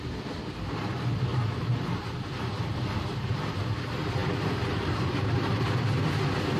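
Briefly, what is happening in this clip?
Automatic car wash spraying water over the car, heard from inside the cabin.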